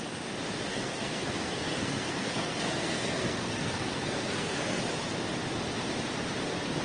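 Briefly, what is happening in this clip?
Swollen, fast-flowing floodwater rushing and churning below a river sluice.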